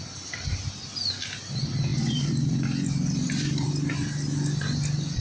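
A few short, high bird chirps. Then, from about one and a half seconds in, a steady low engine hum joins in for a few seconds.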